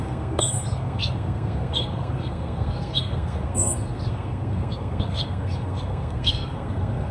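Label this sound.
bird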